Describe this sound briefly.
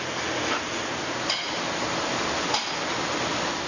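Band sawmill machinery running with a steady loud noise and a low hum, broken by scattered sharp metallic knocks and clanks from the log carriage and conveyor as a large log is handled.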